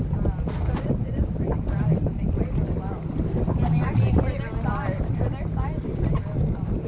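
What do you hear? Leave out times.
Steady wind noise buffeting the microphone aboard a small open fishing boat at sea, a continuous low rumble, with faint voices now and then.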